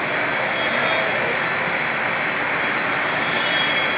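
Large lathe set up for boring runs with a big twist drill turning in its four-jaw chuck, giving a steady, even machine noise. A short clank comes right at the start.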